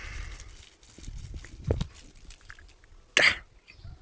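A person coughs once, briefly, about three and a half seconds in, over faint outdoor background noise with a soft thump about two seconds in.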